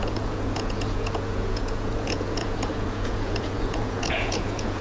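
Control dial of a Ninja Foodi MAX multi-cooker being turned, giving a string of small, irregular clicks as the cooking time is set, over a faint steady hum.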